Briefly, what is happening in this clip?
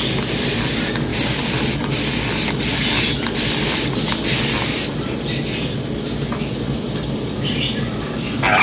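Kitchen tap running a steady stream into a stainless steel sink while a wet superb parrot bathes and splashes in it, the hiss of the water broken now and then as the bird flaps and shakes its feathers.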